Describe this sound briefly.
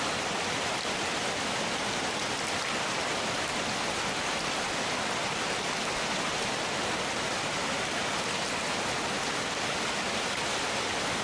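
Fast mountain river running over stones and rapids: a steady, even rush of water.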